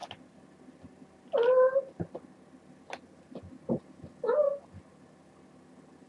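Kittens meowing: two short meows, about one and a half seconds in and again just under four and a half seconds in, with a few soft knocks between them.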